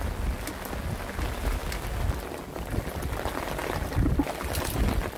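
Strong gusty wind buffeting the microphone: a deep, uneven rumble that swells and drops, with a hiss over it.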